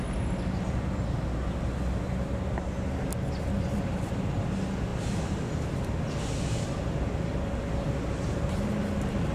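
Steady low rumble of city road traffic, with a brief hiss about five and a half to six and a half seconds in.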